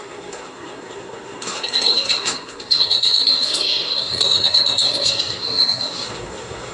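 Benchtop drill press running, its bit cutting through the steel mounting foot of a winch to enlarge a bolt hole. From about two seconds in, the bit bites into the metal with a high, uneven squeal and scattered scraping clicks that ease off near the end.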